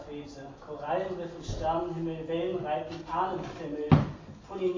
Der Kanal, Weisestr. 59. Auschschnitt aus dem 4. Synergeitischen Symposium
The fourth synergeitic symposium this year held at DER KANAL. Here we can present, alas, but one of the plentiful literary fruit: Niklas is reading out a letter from Rudyard Kipling to Bud Spencer, taken from the abundant correspondence of these two modern heros.
Berlin, Germany, 22 August 2010